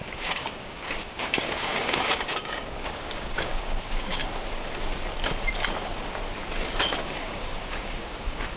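Footsteps crunching and shuffling through a thick layer of dry fallen leaves, with many short crisp crackles.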